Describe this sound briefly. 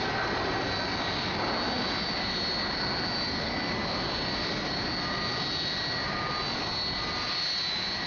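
Jet engines of a United Airlines Boeing 777-200 on take-off, a loud steady rush with a high whine.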